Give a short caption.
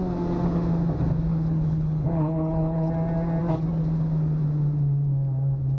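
Citroën DS3 R1 rally car's engine running hard at high revs on a special stage, heard from inside the cabin with road and tyre noise.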